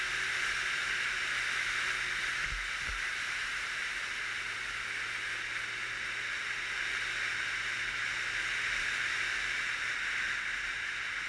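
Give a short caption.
A 600 cc motorcycle cruising at a steady speed, heard from a helmet camera: a steady engine hum under loud wind rush.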